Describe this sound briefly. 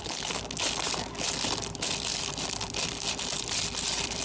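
Light, sparse clicks and taps of a plastic toy ball being handled.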